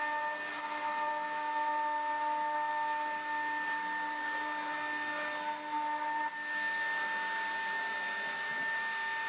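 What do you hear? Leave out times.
Stone CNC router spindle whining steadily at high speed as its pointed engraving bit cuts a stone slab under coolant, over a steady hiss.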